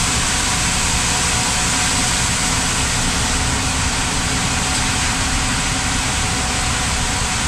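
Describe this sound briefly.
Steady running noise inside a bus driving on a wet road: engine hum and tyre hiss, with a faint steady whine.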